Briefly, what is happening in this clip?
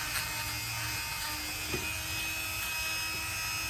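Small pen-style rotary tool running with a steady whine, its bit grinding against the metal housing of a small brushed DC motor.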